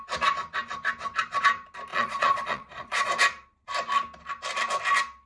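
Small round file rasping back and forth in a hole in the painted metal chassis frame of a 5-inch gauge Maxitrak Wren locomotive kit, clearing paint out of the hole so a part will fit. Quick repeated strokes with a brief pause about two-thirds of the way through, the frame ringing with a steady tone under the scraping, stopping shortly before the end.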